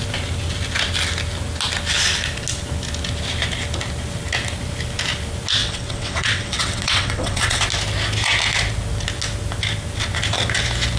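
Stiff glitter cardstock crinkling and clicking as it is bent into a small cone and its tabs are pushed into slits: light, irregular crackles and ticks.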